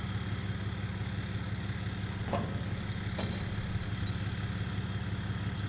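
A vehicle engine idling steadily, with two short light clicks around the middle.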